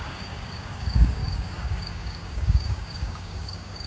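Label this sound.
cricket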